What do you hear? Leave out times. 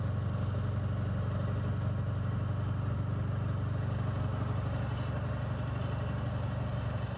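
Scania R500 V8 diesel truck with a loud exhaust, heard from inside the cab while driving.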